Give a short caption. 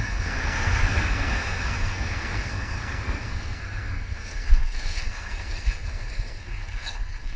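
Wind buffeting the microphone over the hiss of water rushing under a kiteboard.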